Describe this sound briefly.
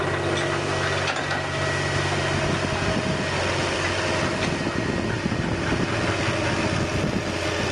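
Menck M260 cable dragline's engine running steadily under working load as the bucket is hoisted and dragged.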